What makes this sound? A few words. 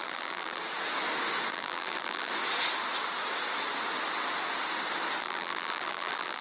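owl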